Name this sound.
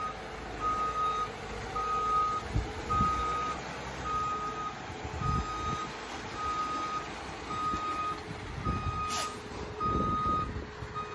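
backup alarm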